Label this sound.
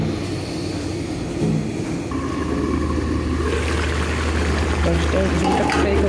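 cooking pan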